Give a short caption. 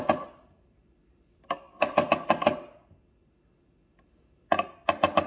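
Small brass-headed hammer tapping a pocket-knife blade down in the clamp of an electric chainsaw sharpener, to set its depth for cutting a nail nick. Light metallic taps come in several quick runs with pauses between.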